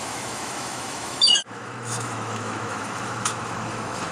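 A bird gives one short, shrill, wavering squawk about one and a half seconds in. It is followed by a steady low hum with a couple of faint ticks.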